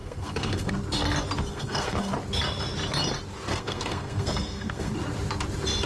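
Glass bottles clinking against each other as they are taken from a tub and pushed one after another into a reverse vending machine, over the whir and clatter of the machine's mechanism taking them in.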